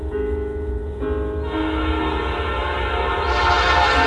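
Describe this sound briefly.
Air horn of an approaching CP AC44CW freight locomotive sounding a long chord of several tones.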